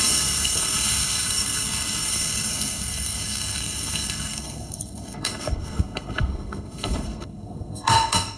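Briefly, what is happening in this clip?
A glass measuring jug knocks down onto a kitchen scale, and a paper packet rustles and crinkles.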